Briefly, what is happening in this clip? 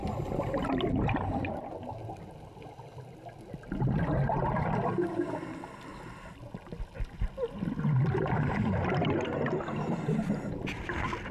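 Scuba regulator breathing heard underwater.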